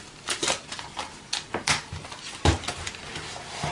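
Handling of a ring binder with plastic cash pockets: a scatter of light plastic clicks and taps, with a sharper click just before halfway and a louder knock about two-thirds of the way in.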